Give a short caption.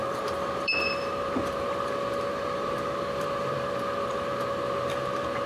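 A steady electrical hum from bench equipment, with scattered clicks and taps of tools and parts being handled on a workbench.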